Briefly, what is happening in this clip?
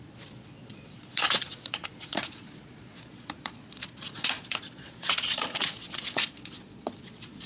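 A kitten scrabbling and pouncing inside a cardboard box, its claws scratching and knocking the cardboard in quick scratchy rasps.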